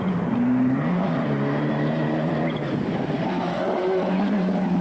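Rally car engine revving hard on a loose gravel stage. The note climbs and drops again several times as the driver works through the gears, over the hiss of tyres on gravel.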